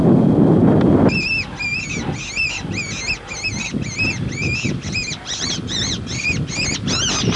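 Rapid high-pitched squealing calls, about three a second, that grow harsher and louder about seven seconds in.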